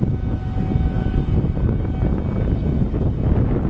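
Wind buffeting the microphone of a camera carried on a moving bicycle: a loud, continuous low rumble without pauses.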